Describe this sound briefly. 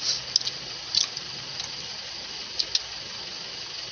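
Scattered small clicks and clinks of hands and dishes as people eat, over a steady background hiss.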